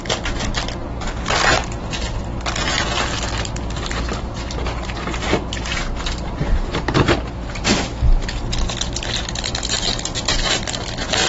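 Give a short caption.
Foil wrappers of 2022 Bowman Jumbo baseball card packs being torn open and crinkled, in repeated short bursts of rustling.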